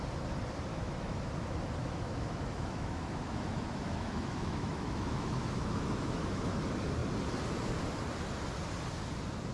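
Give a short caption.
Ocean surf breaking and washing up a sandy beach, a steady rush of water.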